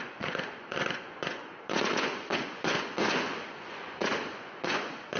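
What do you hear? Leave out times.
Emperor Maximum Impact 180-shot firework compound cake firing.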